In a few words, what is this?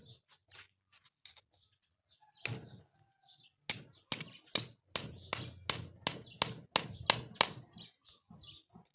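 hoof knife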